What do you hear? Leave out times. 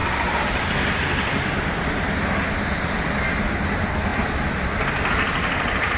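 Steady rushing background noise with a constant deep rumble underneath and no distinct events: the open-air hubbub of a large crowd of pilgrims walking.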